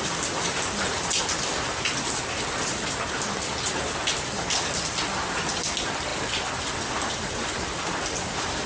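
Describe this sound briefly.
Steady rain falling, an even hiss dotted with many sharp drop ticks.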